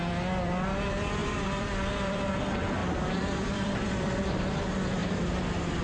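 A racing kart's engine running hard under load as the kart speeds up along a dirt straight, a steady engine note with wind noise rushing over the helmet-mounted microphone.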